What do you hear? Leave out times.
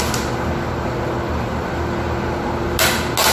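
Utensil scraping and knocking chopped salad vegetables off a plastic tray into a bowl. A few sharp clicks.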